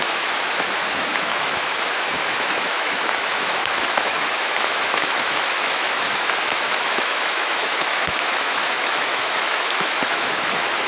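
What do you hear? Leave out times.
Steady rain falling in a leafy forest: an even hiss with scattered sharp ticks at irregular intervals.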